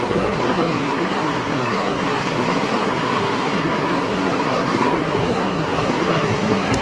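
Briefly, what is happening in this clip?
Steady rush of a fast river running over rapids.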